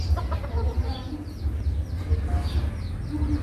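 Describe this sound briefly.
Red junglefowl-type chickens clucking in short, scattered calls while foraging, over a steady low rumble.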